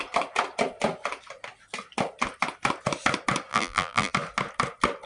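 Egg whites being beaten by hand in a bowl, the utensil striking the bowl in a fast, steady rhythm of about five to six strokes a second as the whites are whipped to a froth before the yolks go in.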